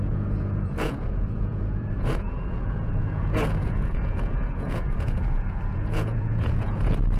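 Car interior: a steady low drone of engine and road noise, with a windshield wiper knocking at the end of each sweep, about once every second and a quarter.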